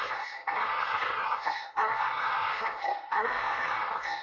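Toddler crying in a string of long wails, each about a second long, with quick breaths between.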